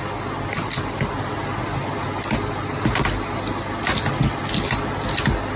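Irregular small clicks and ticks from a screwdriver driving M3 screws through a tight 3D-printed plastic part into an aluminium servo horn. The screws click as they are pressed through the plastic holes.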